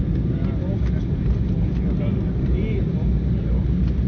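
Steady low rumble inside a jet airliner's cabin in flight, with faint voices of other passengers murmuring over it.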